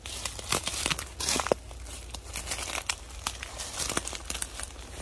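A sharp click at the very start, then irregular crunching and crinkling, a few strokes a second, of footsteps through dry leaves and brush in the dark woods.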